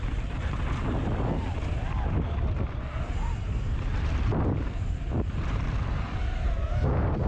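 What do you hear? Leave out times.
Loud, steady wind rush over the microphone of a fast-moving camera, with a few faint whines that glide up and down now and then.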